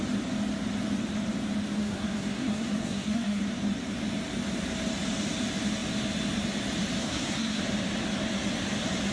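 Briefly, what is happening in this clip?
Jet engines of a twin-engine widebody airliner running at taxi power, a steady rushing whine.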